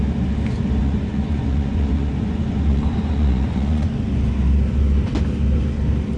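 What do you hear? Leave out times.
Steady low mechanical hum.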